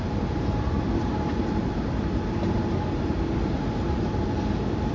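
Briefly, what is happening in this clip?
Sotetsu electric commuter train, heavy low running noise held steady at one level, with a constant humming tone above it.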